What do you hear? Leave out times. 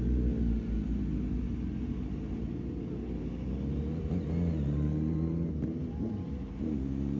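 Motorcycle engines running and revving in a street procession.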